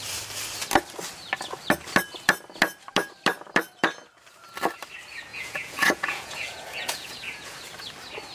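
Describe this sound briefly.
Heavy cleaver chopping lemongrass and galangal on a wooden board.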